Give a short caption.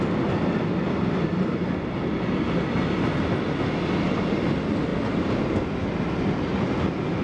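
Freight train of covered sliding-wall wagons rolling past, a steady loud rumble of steel wheels on rail with repeated clacking over the rail joints.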